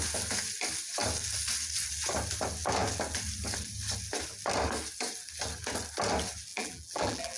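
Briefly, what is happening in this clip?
Khoya frying in ghee in a brass kadhai: a steady sizzle, with a spatula stirring and scraping it around the pan.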